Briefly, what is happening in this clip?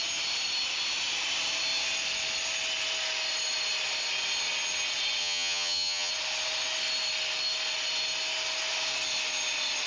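Angle grinder cutting along a crack in concrete, opening it up: a steady whine over the gritty hiss of the blade in the concrete.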